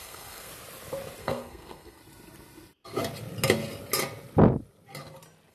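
Chicken and potato curry simmering and sizzling in a kadai, then a metal ladle clinking, knocking and scraping against the pan as the curry is stirred, with several loud knocks in the second half.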